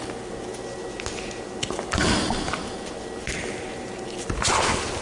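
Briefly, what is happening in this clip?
Hands crushing and crumbling dyed gym chalk and dried cloud soap in a bowl.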